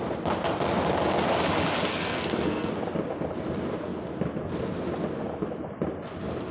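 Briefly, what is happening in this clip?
Many fireworks and firecrackers going off at once.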